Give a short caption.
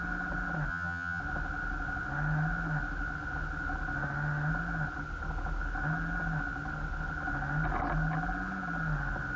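Small electric motors of a radio-controlled boat run in short throttle bursts, each one rising and falling in pitch, over a steady high whine.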